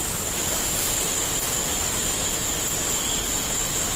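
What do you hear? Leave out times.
A steady, high-pitched pulsing trill of insects.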